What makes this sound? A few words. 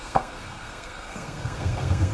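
toy stroller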